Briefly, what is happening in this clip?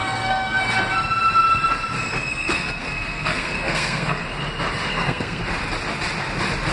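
R160A subway train pulling out.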